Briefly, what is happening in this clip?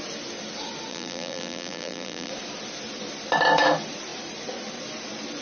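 Wooden spatula scraping crumbled jaggery off a ceramic plate into a pan of grated coconut, over a steady low hiss.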